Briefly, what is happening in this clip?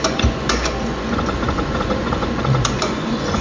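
EGT Shining Crown video slot machine playing spins: the reels spin and stop with a string of sharp clicks and ticks, several per spin.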